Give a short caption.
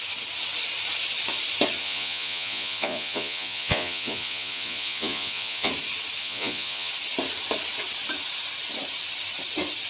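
Minced meat with onion and tomato frying in oil in a steel pot: a steady sizzle, with a steel spoon scraping and clinking against the pot as the mince is stirred.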